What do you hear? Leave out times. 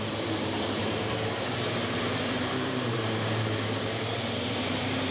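Miele S7 upright vacuum cleaner running on carpet, its motor pitch rising and falling over and over as it is pushed and pulled.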